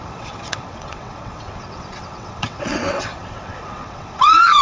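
A sharp click and a short noisy spurt around the middle, then a loud, shrill scream starting about four and a half seconds in that wavers and falls in pitch as it ends.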